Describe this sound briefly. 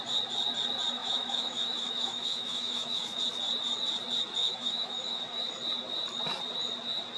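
Crickets chirping in a steady night chorus, a continuous high rapid trill.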